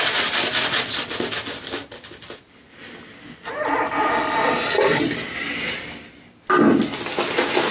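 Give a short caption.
Shaving brush swirling lather over a bearded face.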